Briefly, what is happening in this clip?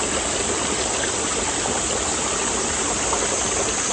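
A stream running steadily, with a constant high-pitched insect chorus over it.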